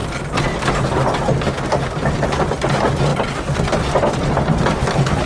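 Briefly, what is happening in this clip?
Horse-drawn carriage in motion, heard from inside the cabin: a steady low rumble with scattered creaks and knocks.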